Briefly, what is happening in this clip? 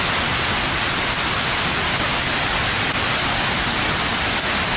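A steady, even hiss with a few faint ticks.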